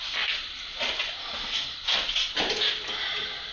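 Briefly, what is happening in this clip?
Metal lathe running at low spindle speed with a steady gear-and-motor hum while a tap is started into a freshly drilled hole.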